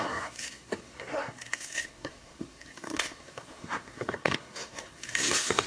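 Cardboard cereal box being opened by hand at the top: the glued flaps tearing and scraping in short rasps with scattered clicks, and a louder tearing rasp near the end.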